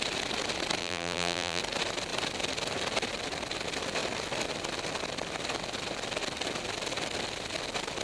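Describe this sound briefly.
Strong wind of over 30 mph blowing across the microphone: a steady, loud rumble and rush of wind noise with no break.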